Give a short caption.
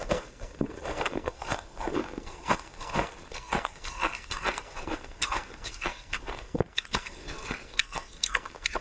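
Close-miked biting and chewing of a block of foam ice with a frosty top: a steady run of crisp crunches and crackles, one after another.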